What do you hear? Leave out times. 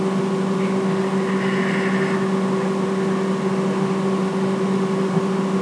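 Steady electrical hum with background hiss, a low buzz with a few fixed tones and no other event.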